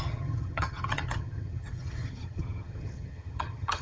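Small metal clicks and taps as an Allen key and locking pliers are handled against the arbor bolt and blade of a Ryobi circular saw, a handful of separate clicks with a quick cluster near the end. A low background hum stops about three seconds in.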